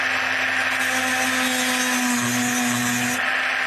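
Small rotary tool with a thin cutting disc running steadily while cutting into the brass inlay of a Boulle cabinet top. The motor gives a steady whine, and a grinding hiss from the disc biting the metal comes in about a second in and drops away briefly near the end.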